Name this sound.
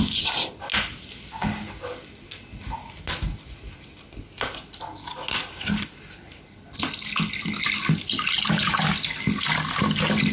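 pouring water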